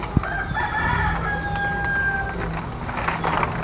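A rooster crowing once: one drawn-out call beginning about a second in, ending on a long held note. A sharp click comes just before it.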